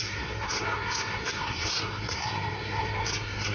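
A steel spoon clinking and scraping against a steel bowl while ragi flour is mixed by hand: irregular light clicks a few times a second, over a steady low hum.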